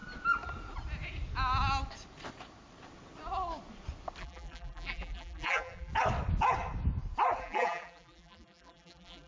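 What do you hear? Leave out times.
Geese honking repeatedly through the first part.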